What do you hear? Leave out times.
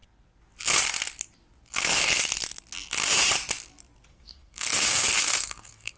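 Hardened light modelling clay crackling and crunching as it is squeezed in the hands, its crust breaking up. There are four squeezes, and the third one lasts longest.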